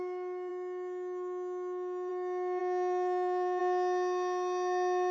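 A conch shell blown in one long, steady note that grows a little louder about halfway through.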